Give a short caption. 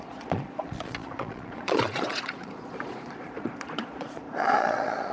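Handling noise on the camera: scattered knocks and rubbing over a steady low hum.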